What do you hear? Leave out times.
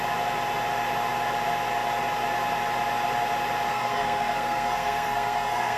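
Countertop air fryer oven running: steady whirring fan noise with a constant humming tone.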